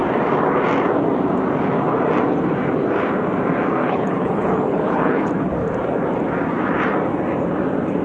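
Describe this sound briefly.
Steady jet noise from the Frecce Tricolori's Aermacchi MB-339 jets flying their display overhead, an even rushing sound that holds at one level.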